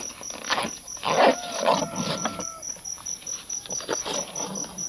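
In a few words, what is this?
crickets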